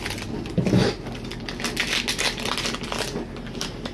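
Plastic foil wrapper of a Pokémon trading card booster pack crinkling and tearing as it is opened by hand, with a louder rustle about a second in.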